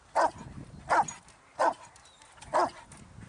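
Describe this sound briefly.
Rottweiler barking at a helper standing in a hide, the hold-and-bark of IPO protection work.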